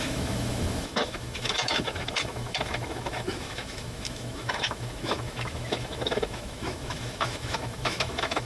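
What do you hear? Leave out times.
Scattered light clicks and knocks of parts and hand tools being handled while a passenger-peg bracket is fitted to a motorcycle's rear frame.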